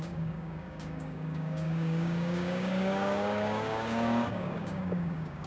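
BMW 635 CSi straight-six engine under hard acceleration, heard from inside the cabin. Its pitch climbs steadily for about four seconds as the revs rise, then drops sharply with an upshift and settles.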